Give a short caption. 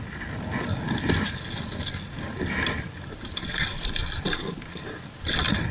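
Irregular scrapes, rustles and knocks on a plastic kayak deck as a landed fish is unhooked with pliers.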